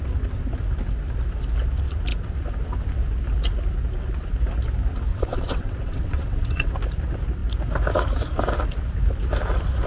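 Two people eating chicken porridge: soft chewing and slurping, with light clicks from chopsticks and bowls, busier near the end, over a low steady hum.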